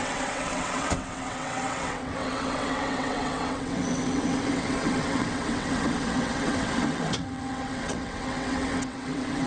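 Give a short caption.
Daewoo Puma 12L CNC lathe running, a steady machine hum with a strong low drone.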